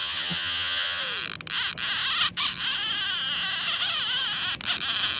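Fishing reel's drag screaming as a hooked king salmon pulls line off, a steady high-pitched buzz with a wavering tone. It cuts out for an instant several times.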